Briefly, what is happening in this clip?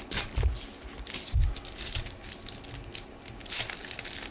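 Foil trading-card pack wrappers being torn open and crinkled by hand, an irregular run of crackles and tears with occasional soft low knocks. The packs are stubborn to open.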